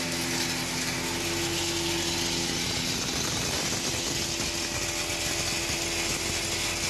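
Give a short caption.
Trapp TRF-800 hammer mill (grinder and forage chopper) running steadily under load, grinding corn into coarse meal.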